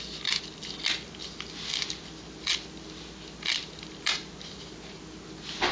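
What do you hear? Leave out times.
Pembroke Welsh Corgi gnawing a dried beef Achilles tendon chew.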